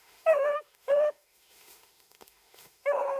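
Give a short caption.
Beagle pup giving tongue while running a rabbit: three short barking chops.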